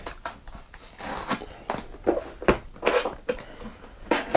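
Cardboard box being opened by hand: a paper seal tearing and the flaps scraping and popping free, a run of short crackles and snaps, the sharpest about two-thirds of the way through and near the end.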